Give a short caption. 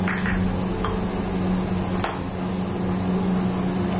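Onions and green capsicum sizzling steadily in hot oil in a pot, with a few light clicks and taps as spoonfuls of ground spices go in. A steady low hum runs underneath.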